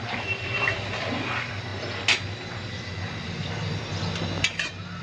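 A few sharp metal clinks of a spoon against steel cookware, over a steady low rumble.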